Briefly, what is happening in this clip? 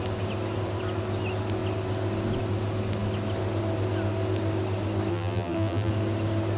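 Steady low hum.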